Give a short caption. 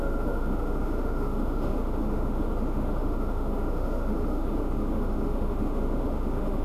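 Rear-mounted diesel engine of a Mercedes-Benz Citaro Facelift city bus idling steadily at a standstill, with a faint steady whine over the low engine rumble.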